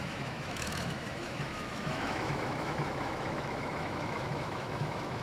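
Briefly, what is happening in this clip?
Several small step-through motor scooters running at a slow parade pace, with voices around them.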